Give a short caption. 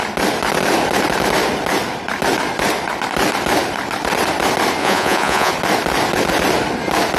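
Fireworks and firecrackers going off in a dense, unbroken barrage of bangs and crackles, the blasts overlapping with hardly a pause.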